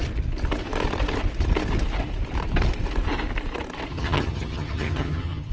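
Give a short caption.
Mountain bike ridden fast down a dirt singletrack: wind buffeting the microphone as a heavy rumble, with tyres on dirt and the bike rattling over bumps.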